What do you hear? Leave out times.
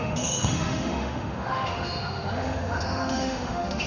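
A basketball bouncing on a hard court in irregular sharp thuds as it is dribbled and shot during play, with players calling out to one another over it.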